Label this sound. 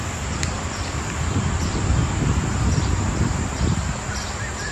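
insects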